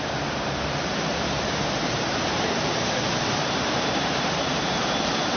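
A steady, even wash of street noise with no single distinct sound standing out.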